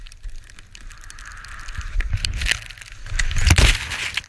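A fall in deep powder snow heard on an action camera's own microphone: snow crunching and scraping against the camera housing, with knocks and thuds. It is loudest about three and a half seconds in.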